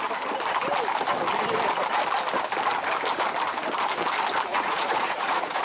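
Hooves of a tightly packed group of Camargue horses clattering steadily on a stony dirt track close by, with men's voices calling among them.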